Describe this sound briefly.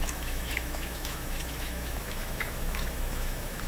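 Cats eating from a dish.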